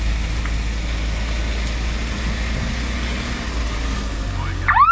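Vehicle engine running steadily as it drives along a gravel road, heard from inside the cab. Just before the end, a few quick rising chirps cut in.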